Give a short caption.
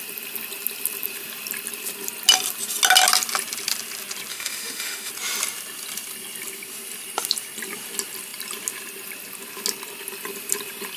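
Bathroom sink faucet running a thin, steady stream through a whale-shaped spout extender and splashing into the basin.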